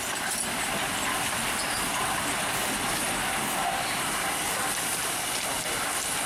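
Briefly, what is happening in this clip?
Steam locomotive Central Railroad of New Jersey No. 113 and its passenger train rolling close past, with a steady rumble of wheels on rail and scattered clanks and knocks.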